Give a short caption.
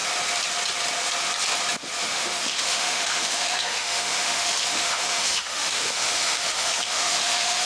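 Paving-block pan mixer running, its paddle arms scraping and churning through damp sand-and-cement mix with a steady hiss and many small clicks over a constant hum from the drive.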